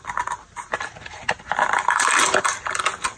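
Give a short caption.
Thin plastic wrapping of a Kinder Joy egg and its small toy bag being torn open and crinkled by hand.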